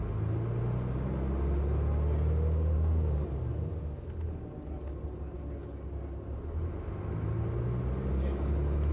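Optare Spectra bus on a DAF DB250 chassis, heard from inside the saloon: the engine pulls and rises in pitch, eases off about three seconds in as the ZF gearbox changes gear, then builds again near the end.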